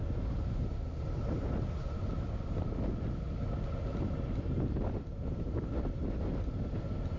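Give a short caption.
Suzuki V-Strom 650's V-twin engine running steadily under way, with wind noise on the microphone and a thin steady high tone above the rumble.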